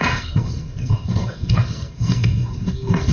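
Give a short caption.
Light metallic clicks and taps of an aluminium heatsink and its amplifier board being handled and fitted together.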